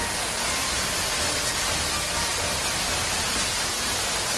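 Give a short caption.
Steady, even rush of a narrow waterfall falling down a rock face into a pool.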